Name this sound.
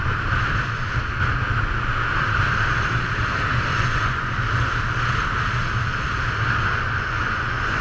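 wind noise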